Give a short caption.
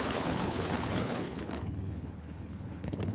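Wind rushing over the microphone with a low, steady engine hum underneath, as heard from an aircraft in flight. The rush swells and eases several times.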